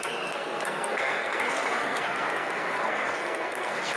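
Table tennis balls clicking off tables and bats at scattered moments, from several matches in a busy sports hall, over a steady din of hall noise.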